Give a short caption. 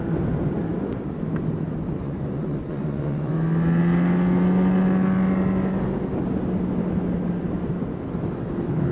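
Honda CB1000R inline-four motorcycle engine running under way, its note climbing several times as the throttle is rolled on out of bends, under a steady rush of wind over a helmet-mounted camera.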